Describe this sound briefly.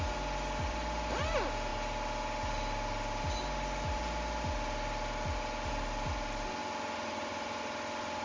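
Pneumatic dual-action (DA) sander running with a steady whine, sanding old paint off a car bumper.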